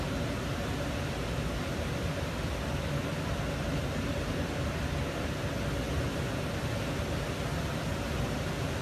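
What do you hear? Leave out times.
Automatic tunnel car wash's blower dryers running.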